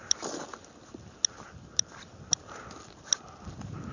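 Hand-held radiation dosimeter chirping at irregular intervals, about five short high-pitched chirps, each one a detected particle, as it measures the radiation level of about 0.33 microsieverts per hour, over faint handling rustle.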